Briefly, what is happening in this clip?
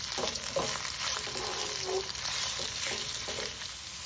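Shrimp and minced garlic sizzling in hot oil in a nonstick wok, stirred with a wooden spatula that taps and scrapes the pan.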